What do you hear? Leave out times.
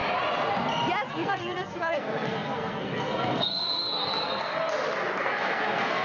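Basketball game in a gym: a ball bouncing on the hardwood under continuous spectator voices and shouts.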